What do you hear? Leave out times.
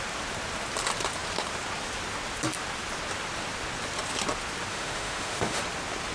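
Wood fire crackling in a brick oven: a steady hiss with scattered sharp pops.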